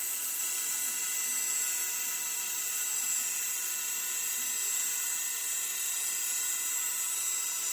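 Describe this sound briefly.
Belt-type surface grinder running steadily, its electric motor and abrasive belt over the contact wheel giving a constant high whine while the CNC table carries the workpiece under the wheel.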